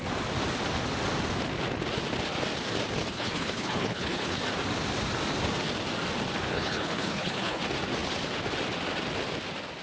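Strong wind blowing across the microphone as steady, dense buffeting, with the wash of water and waves beneath it. It dips slightly just before the end.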